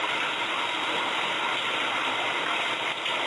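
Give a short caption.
Shower water running steadily, spray splashing down without a break.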